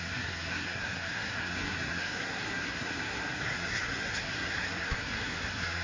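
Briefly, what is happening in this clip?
American Champion Super Decathlon's four-cylinder Lycoming engine and propeller running steadily in cruise flight, heard inside the cockpit with airflow noise over the cabin.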